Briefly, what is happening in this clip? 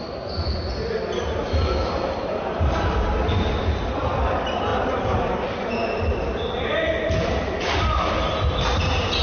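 Badminton doubles rally on a sports-hall court: rackets striking the shuttlecock in repeated sharp cracks, with short high squeaks of shoes on the floor, all echoing in the hall.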